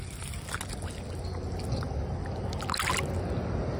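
A small sunfish released into a pond, landing with one short, sharp splash about three seconds in, over a low steady rumble.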